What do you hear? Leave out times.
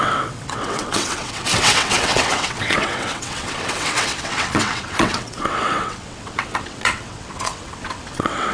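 Paper towel crinkling in the hands, with irregular small clicks and taps of a screwdriver working screws out of a plastic cassette-player casing.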